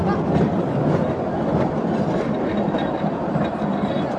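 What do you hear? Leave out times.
Narrow-gauge mine train running through a rock tunnel: a steady rumble of the wheels on the track with scattered clicks.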